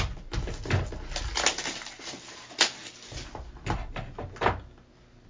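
Hands handling and opening a sealed cardboard box of hockey cards on a table: irregular rustles, scrapes and clicks, stopping about four and a half seconds in.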